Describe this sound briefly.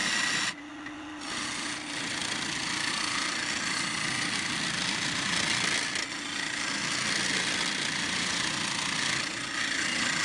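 Wood lathe spinning a pine vase blank while a hand-held turning chisel cuts it: a steady hiss of shaving wood over the lathe motor's hum.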